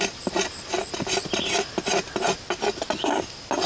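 Large knife blade scraping and rubbing against freshly cut tree bark in a string of short, irregular strokes, smearing scent oil into the cuts.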